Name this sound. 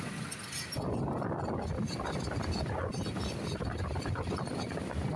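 motorcycle wind noise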